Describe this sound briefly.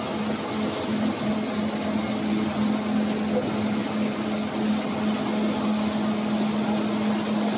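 A tissue-paper converting machine running, unwinding a jumbo tissue roll: steady machine noise with a constant hum that does not change.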